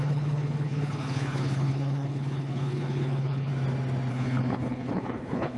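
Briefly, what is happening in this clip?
Bradley Fighting Vehicle's diesel engine running steadily.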